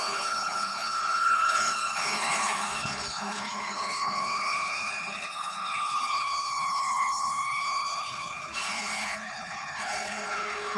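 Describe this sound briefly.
Several fire-engine and emergency-vehicle sirens going at once as a procession passes, their rising and falling wails overlapping at different pitches.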